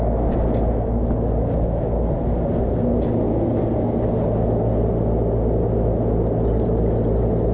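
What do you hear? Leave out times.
Steady low rumble with a constant hum underneath.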